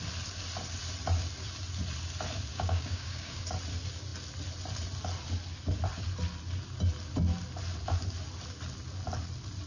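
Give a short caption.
Raw rice frying in oil with onions and whole spices in a non-stick wok, sizzling softly while a spatula stirs and scrapes it, with scattered knocks of the spatula against the pan.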